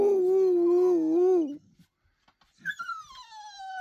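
A man's imitation howl, a long wavering 'wouhou', dies away about two seconds in. After a short pause, a dog gives a high whine that falls steadily in pitch near the end.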